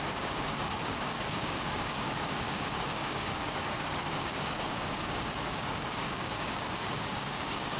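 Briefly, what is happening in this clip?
Heavy tropical downpour: a steady hiss of dense rain falling on a wet paved street.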